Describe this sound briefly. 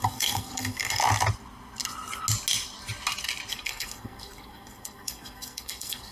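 Precision screwdriver undoing the small screws of a laptop's bottom cover: bursts of rapid clicking and light metallic clinks, one after another.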